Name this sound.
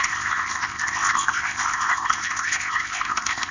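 water fountain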